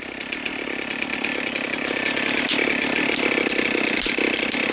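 Two-stroke brush saw (clearing saw) engine running steadily, growing louder over the first couple of seconds. Two sharp cracks of wood snapping, about two and a half and four seconds in, as a cut tree is pushed over on its hinge.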